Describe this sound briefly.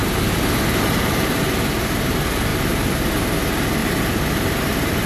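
Helicopter in flight heard from inside the cabin: a steady, loud drone of rotor and engine with a faint constant whine on top.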